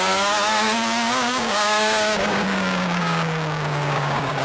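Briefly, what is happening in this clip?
Onboard sound of a Star Mazda open-wheel race car's Mazda rotary engine at racing speed, its pitch repeatedly climbing under acceleration and dropping back through gear changes and braking for corners.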